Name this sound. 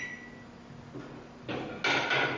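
microwave door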